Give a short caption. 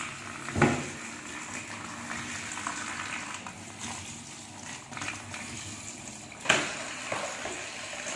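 Tap water running and splashing into a plastic basin in a stainless steel sink while hands rinse and rub a bunch of garlic stems.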